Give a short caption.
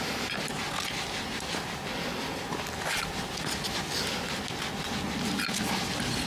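Hoof nippers snipping and a hoof knife paring a pony's hoof during a trim: irregular short crunching clicks and scrapes.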